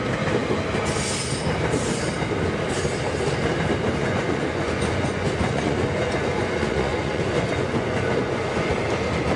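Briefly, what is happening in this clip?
Freight train wagons rolling steadily past at a level crossing, a continuous rumble and clatter of steel wheels on rail.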